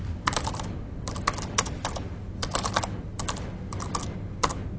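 Typing on a laptop keyboard: quick, irregular bursts of key clicks with short pauses between them, starting about half a second in and stopping shortly before the end.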